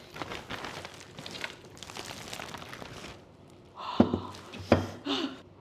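Plastic carrier bag rustling and crinkling as it is pulled off a foil-wrapped soup tureen, then two sharp knocks about a second apart as the tureen is handled.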